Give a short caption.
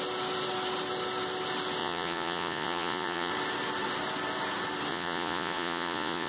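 Heavy floodwater from an overflowing lake pouring over a dam spillway weir and churning below in a loud, steady, unbroken rush. A faint steady hum sits underneath.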